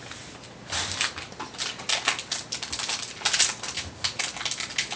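Foil wrapper of a Panini Contenders Draft Picks trading-card pack crinkling and crackling as it is handled and torn open, starting about half a second in as a quick, irregular run of sharp crackles.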